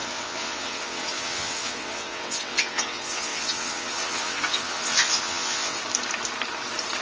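Medu vada (urad dal batter fritters) deep-frying in hot oil: a steady sizzle with scattered sharp pops and crackles.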